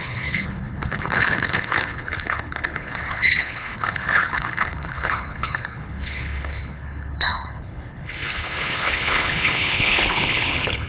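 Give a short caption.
Dry urad dal poured from a plastic bag into a steel measuring cup and bowl, the grains rattling and pattering on the metal with clinks of the cup.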